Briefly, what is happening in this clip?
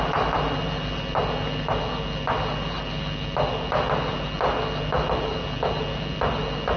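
Chalk tapping and scratching on a blackboard as words are written, in quick, irregular clicks with short pauses, over a steady low hum.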